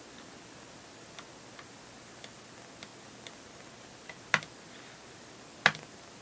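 Computer mouse clicking: a few faint clicks, then two louder single clicks a little over a second apart, past the middle.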